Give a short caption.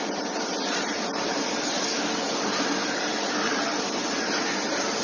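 A steady, even hiss of background noise with no separate events.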